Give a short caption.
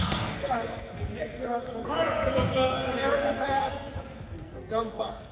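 A basketball being dribbled on a hardwood gym floor, with indistinct shouting voices echoing in the gymnasium.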